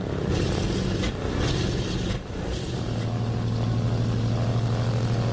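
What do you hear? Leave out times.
Douglas C-47 Dakota's radial piston engines running on the ground, a steady propeller-driven drone.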